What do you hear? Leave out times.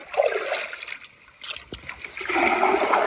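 Water sloshing and splashing as a plastic bucket is dipped into a shallow creek and rinsed out.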